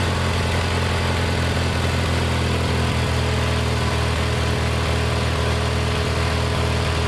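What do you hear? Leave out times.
Kohler Magnum 20 air-cooled twin-cylinder engine running steadily at idle on its freshly rebuilt carburetor.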